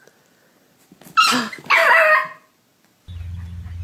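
Small dog barking twice, two sharp calls about half a second apart. A steady low hum follows near the end.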